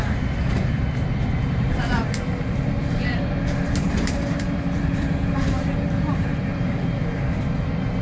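VDL SB200 single-deck bus heard from inside the passenger saloon while under way: diesel engine and drivetrain running with steady tyre and road rumble. The engine note shifts in pitch a couple of times as it goes.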